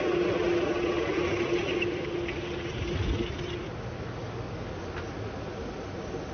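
Electric motor and gear whine of a radio-controlled construction model: a steady mid-pitched tone over a rough mechanical noise. The tone stops about three and a half seconds in, and a lower, quieter hum carries on.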